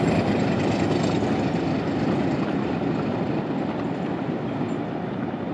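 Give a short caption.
Steady rumble of a motor barge under way, slowly growing fainter.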